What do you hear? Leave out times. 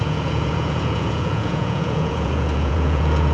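Diesel engine of a 2000 Cat 315 BL hydraulic excavator idling steadily, a deep even hum.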